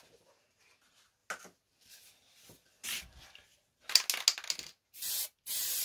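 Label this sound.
spray can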